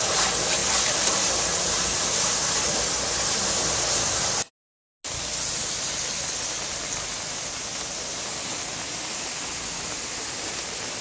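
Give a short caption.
Muddy rainwater rushing and gurgling into a roadside culvert grate as the clogging debris is pulled clear, over steady rain.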